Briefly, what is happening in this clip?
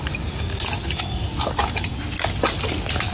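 Wet mud squelching and crackling as gloved hands dig into a mud crab's burrow.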